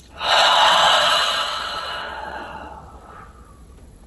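A person's slow, deep exhale: one long sigh that starts about half a second in and fades away over about three seconds, a deliberate calming breath.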